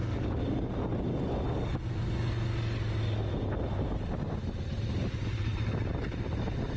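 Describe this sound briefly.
Motorcycle engine running steadily while riding along a road, with wind rushing over the microphone.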